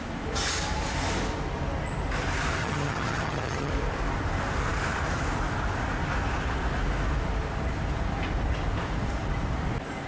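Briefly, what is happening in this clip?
Steady low rumble of airport terminal background noise, heard from behind the glass.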